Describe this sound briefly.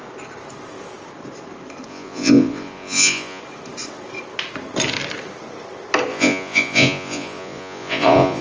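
Steel parts of a Stgw. 57 trigger housing clicking and clinking as they are handled and worked loose in a vise: irregular sharp metallic clicks and knocks.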